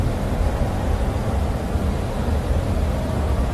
Listening to the city from the 16th floor of Anstey’s building, Saturday night…
from the playlist: Seven City Soundscapes:
Johannesburg, South Africa, 13 March 2011